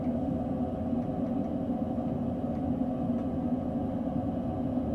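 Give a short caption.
Steady hum with a few held tones from a stationary electric S-Bahn train, heard inside its driver's cab while it stands at a platform.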